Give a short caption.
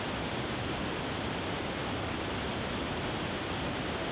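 Small waterfall pouring over a low rock ledge into a pool: a steady, even rush of water.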